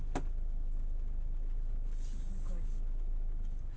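Car moving slowly on wet pavement, a steady low rumble of engine and road noise, with a sharp click about a third of a second in and a brief hiss a little after two seconds.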